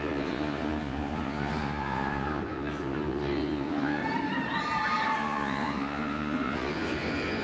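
Indistinct voices and chatter of people close by over a steady low rumble of wind buffeting the microphone.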